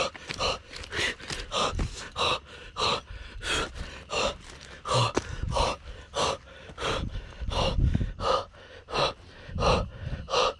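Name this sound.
breathing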